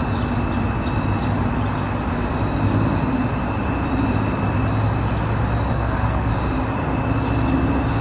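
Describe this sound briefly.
Chorus of night insects trilling steadily in one high-pitched band, with a fainter, lower steady tone and a low rumble underneath.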